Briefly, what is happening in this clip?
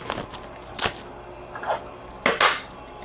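Trading cards being handled at a table: a handful of separate sharp clicks and snaps of card stock.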